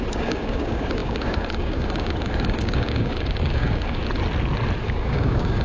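Heavy wind noise buffeting the microphone of a mountain-bike rider's camera while riding, with scattered clicks and rattles throughout.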